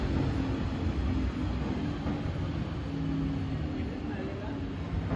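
Diesel engine of a Volvo rear-loader garbage truck running at low speed as it moves slowly along the street: a steady low hum that rises and falls slightly in pitch.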